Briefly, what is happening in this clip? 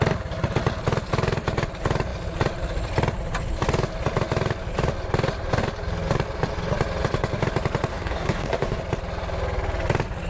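Mini bike's small engine running steadily while being ridden, heard close up from a chin-mounted helmet camera, with wind noise on the microphone.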